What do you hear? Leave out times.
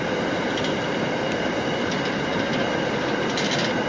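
Hopper wagons of a long freight train rolling past at a distance: a steady rumble of wheels on rail.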